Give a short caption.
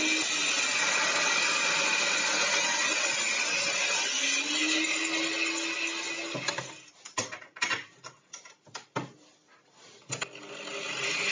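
Angle grinder held in a stand, spinning up and running under load in two long stretches, cutting steel, with clicks and knocks in the gap between them.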